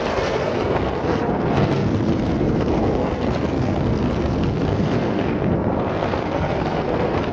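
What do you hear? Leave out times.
Loud, steady wind noise from airflow rushing over the microphone of a camera mounted on a hang glider in fast flight.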